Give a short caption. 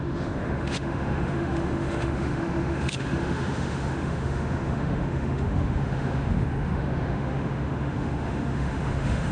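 Steady low hum of a boat engine running out on the water.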